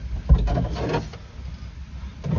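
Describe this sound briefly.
Hands and a plastic pry tool working at a 2009 Mitsubishi Pajero's plastic rear-quarter trim panel: irregular knocks, clicks and rubbing of the clipped-in plastic.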